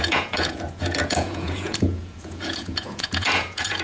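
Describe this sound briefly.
Steel G-clamp screw being wound in by hand against a brake caliper piston to press it out of its bore, giving irregular metallic clicks and ticks.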